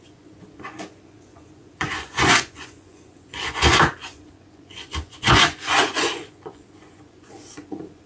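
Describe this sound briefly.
Kitchen knife cutting and dicing carrot on a wooden cutting board: sharp knocks of the blade on the board in runs of quick strokes. There are three runs.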